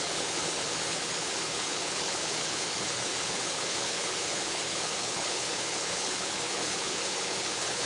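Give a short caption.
High-pressure washer spray hissing steadily against a John Deere combine harvester's wheels and underside, with a low steady hum underneath.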